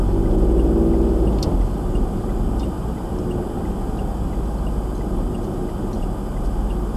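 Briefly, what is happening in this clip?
Car engine and tyre noise heard from inside the cabin as the car pulls away from traffic lights.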